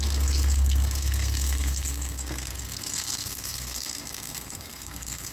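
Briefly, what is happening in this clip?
Sausage cutlets shallow-frying in hot oil in a pan.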